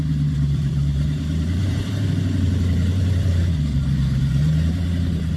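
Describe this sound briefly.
Tube-chassis rock buggy's engine revving up and down over and over as the driver works the throttle to crawl over rock ledges.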